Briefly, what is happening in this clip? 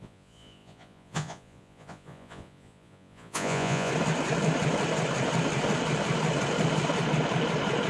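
CMD 12-stitch mini household sewing machine running steadily as it stitches fabric.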